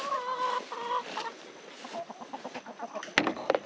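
Chickens clucking, with drawn-out pitched calls over the first second and a half. Near the end come a few sharp knocks as the garden hose is set into the coop's plastic rain gutter.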